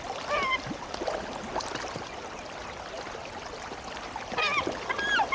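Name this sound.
gull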